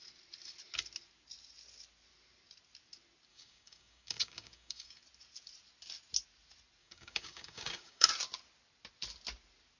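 Sparse light clicks, taps and rustles of a card strip, a thin metal cutting die and acrylic cutting plates being handled and set down on a craft mat, with a sharper cluster of clicks about eight seconds in.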